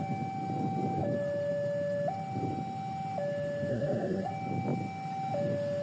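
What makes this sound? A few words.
level crossing alarm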